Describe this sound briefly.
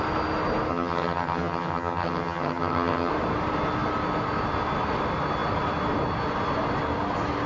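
Inside a JR East 209 series 2100 subseries electric train running between stations: a steady rumble of wheels on rail, with a faint hum that sinks slightly in pitch.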